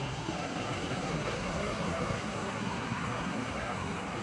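Road traffic: motor vehicles running along the adjacent street, a steady rushing noise that swells slightly about a second in.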